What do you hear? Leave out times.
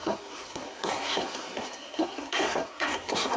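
Metal spoon stirring a thick goat intestine curry in an aluminium pot, with irregular scrapes and clinks against the pot and wet sloshing.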